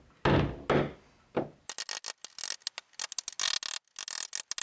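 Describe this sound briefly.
Hammer driving a steel chisel into the wooden corner of a window frame.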